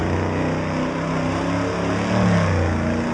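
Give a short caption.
Lifted pickup truck's engine revving hard as it churns through a deep mud hole on big tires.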